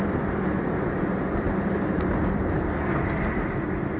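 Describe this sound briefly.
Steady rumble of a moving car's engine and road noise, heard from inside the cabin through a dashcam's microphone.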